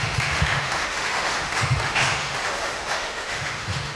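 A congregation applauding: many hands clapping together, thinning out toward the end.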